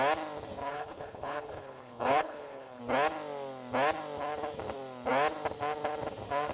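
BMW E46 M3's S54 straight-six being blipped repeatedly, heard close at the quad exhaust tips: a string of sharp throttle blips roughly once a second, each rising and falling in pitch and dropping back between them.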